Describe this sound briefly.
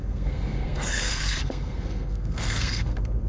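Spinning reel being cranked against a hooked fish.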